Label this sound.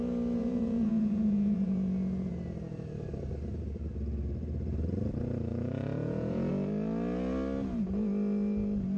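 motorcycle engine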